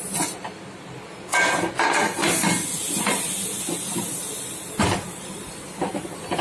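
Aluminium pressure cooker lid being fitted and closed: a series of metal clanks and scrapes, the loudest about a second in and again about four and a half seconds in.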